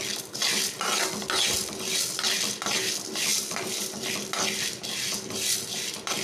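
A steel spoon stirring and scraping split lentils (toor, moong and urad dal) as they roast in a metal kadai, the dal rattling against the pan in repeated strokes about two a second.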